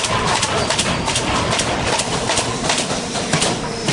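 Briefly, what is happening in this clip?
Pneumatic nail gun firing nails into the wooden slats of a cable reel.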